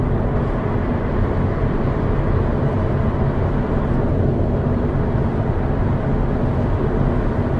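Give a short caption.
Steady road and engine noise of a car driving at moderate speed, heard from inside the cabin: a low, even rumble of tyres on asphalt.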